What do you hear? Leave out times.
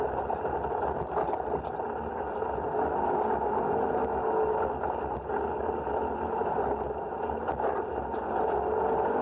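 Side-by-side UTV's engine and drivetrain running under way on a dirt trail, heard from the cab. The engine note falls and rises with the throttle as the machine slows and speeds back up.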